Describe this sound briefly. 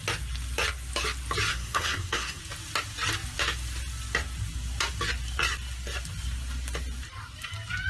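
Metal spatula scraping and tapping against a steel wok as minced garlic fries in a little oil, with a faint sizzle.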